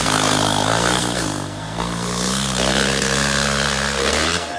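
Small single-cylinder dirt bike engine revving hard under load as it climbs, its pitch rising and dipping as the throttle is worked and dropping away near the end.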